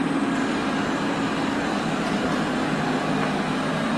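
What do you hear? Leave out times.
Robot vacuum cleaner running steadily across a tile floor: an even whirring hum from its suction motor and brushes.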